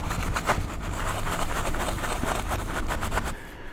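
Isopropyl-wetted paper towel rubbed quickly back and forth over the metal lid of an AMD Ryzen CPU, a faint scratchy scrubbing that thins out near the end.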